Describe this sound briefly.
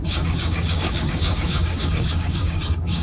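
Thin spatula stirring and scraping wet pigment paste around an eyeshadow pan: faint, repeated scratchy strokes over a steady low hum.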